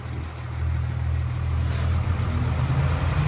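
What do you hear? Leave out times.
Komatsu D20P bulldozer's diesel engine running steadily under load.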